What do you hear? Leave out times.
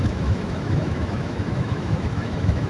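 Car driving through city traffic, heard from inside the cabin as a steady engine and road-noise rumble, with a couple of brief knocks along the way.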